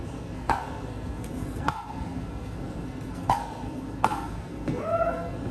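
Pickleball paddles striking the plastic ball in a quick rally: four sharp pocks, the last two close together. About five seconds in, a player gives a short rising exclamation as the point ends.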